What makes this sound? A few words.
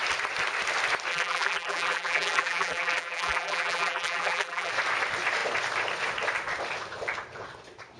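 audience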